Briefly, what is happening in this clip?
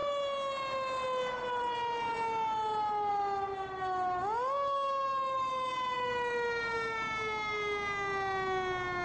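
Federal Signal Q mechanical siren on a fire engine, coasting down in long, slow falling wails that nearly die out.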